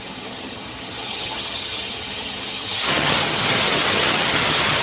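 Pressure cooker's weighted vent valve lifting and releasing steam. The hiss builds from about a second in and turns loud about three seconds in. This is the cooker's whistle, which is counted to time the cooking.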